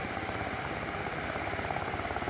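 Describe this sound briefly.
Airbus EC145 T2 helicopter's twin turbine engines and rotors running steadily on the ground, a constant high whine over a low pulsing rumble.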